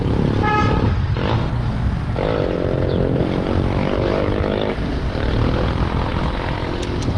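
Wind rumbling on a handlebar action camera while riding through city traffic, with a car engine passing close alongside from about two seconds in. A brief high tone sounds about half a second in.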